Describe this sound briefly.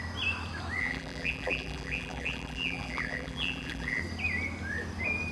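Several birds calling in the forest canopy.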